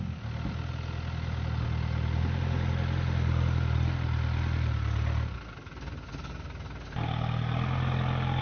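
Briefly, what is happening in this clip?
Land Rover 110 County's V8 engine working at low revs as the truck crawls over rock, its note rising and falling with the throttle.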